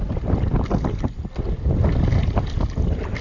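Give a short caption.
Wind buffeting the microphone over choppy sea, with water slapping in short splashes against a small outrigger boat.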